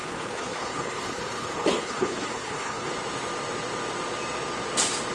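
Steady machine hum and hiss with a faint high steady tone. Two short knocks come about one and a half seconds in, and a light click comes near the end.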